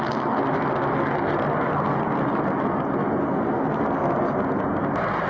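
Aircraft engines running steadily: a constant loud rushing noise with a low hum under it.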